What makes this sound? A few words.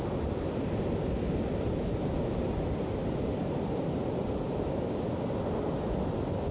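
surf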